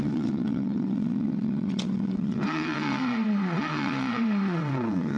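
Revolt RV400 electric motorcycle's simulated engine sound played through its onboard speaker: a steady motorcycle-like hum, then about two and a half seconds in it revs up and dies away, blips again and falls away a second time. A sharp click a little before that.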